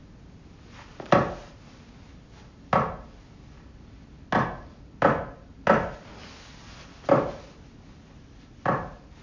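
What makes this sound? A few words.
knocks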